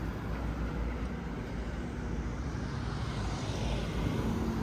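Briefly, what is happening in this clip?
Road traffic: motor vehicles going by one after another, engine hum and tyre noise swelling and fading as each one passes.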